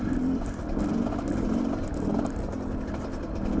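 GPX Moto TSE250R's single-cylinder engine running steadily as the bike is ridden, its note wavering slightly with the throttle. It breathes through a FISCH Kit 20 spark arrestor in the exhaust, which the rider suspects is somewhat restrictive.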